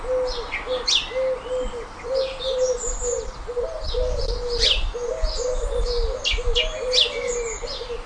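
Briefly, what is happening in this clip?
Wild birds chirping and calling, with many short high-pitched calls scattered throughout.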